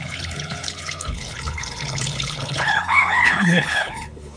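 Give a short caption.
Coconut water trickling from an opened coconut into a glass.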